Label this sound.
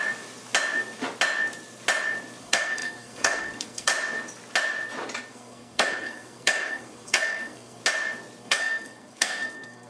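hammer on anvil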